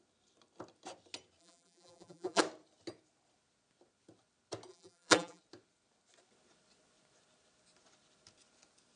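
Hard plastic and metal 3D-printer parts being handled and knocked against the frame: a run of irregular clicks and knocks, with two louder clunks about two and a half and five seconds in. A few faint ticks follow near the end as a hex key works a screw.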